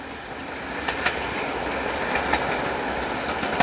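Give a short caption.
LNER B1 class steam locomotive hauling a train of coaches, approaching and passing close by. The sound builds to its loudest as the engine and carriages run past, with the wheels clicking rapidly over rail joints.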